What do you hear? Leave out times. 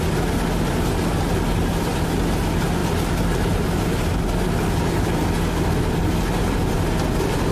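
Combine harvester's diesel engine running steadily while its unloading auger pours threshed rice grain: a loud, constant drone with an even hiss over it.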